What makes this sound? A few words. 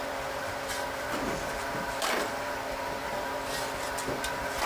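bricks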